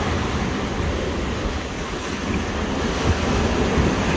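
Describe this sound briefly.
Ocean surf breaking and washing over rocks and sand at the shoreline.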